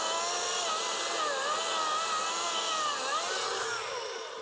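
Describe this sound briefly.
Harbor Freight Atlas 40V 16-inch brushless battery chainsaw cutting into a log, its motor whine and chain noise rising and falling in pitch as the load changes.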